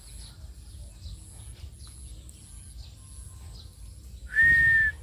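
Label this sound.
cow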